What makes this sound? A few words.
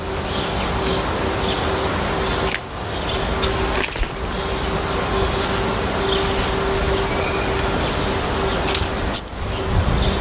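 blue jay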